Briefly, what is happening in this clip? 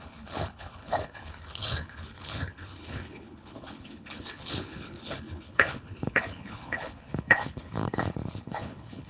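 Stone roller rubbed back and forth over a flat grinding stone (shil-nora), coarsely crushing dry-roasted whole spices and dried red chillies.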